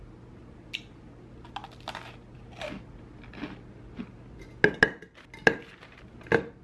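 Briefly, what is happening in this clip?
Kitchen clatter: a run of small clicks and knocks as frozen strawberries drop into a glass mason-jar blender jar.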